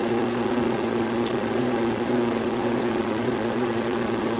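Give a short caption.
Steady low electrical hum over a constant hiss: room tone.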